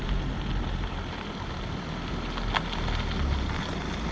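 A car driving in slowly at low speed: a low engine rumble under crackling tyre noise, with a thump at the start and a couple of sharp clicks.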